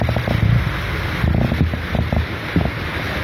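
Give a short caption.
Heavy hurricane rain and wind with tyres rushing through floodwater, heard from inside a moving vehicle. Many short knocks sound over a steady low rumble.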